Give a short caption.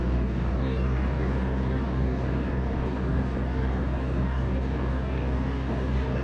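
Yanmar compact tractor's diesel engine running steadily under way, towing an antique wheel hay rake.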